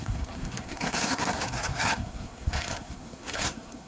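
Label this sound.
plastic sheet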